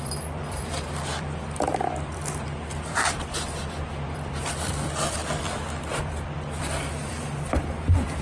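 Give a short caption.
Small cat toys rattling and jingling as a kitten bats them about, with scattered light clicks and scrapes.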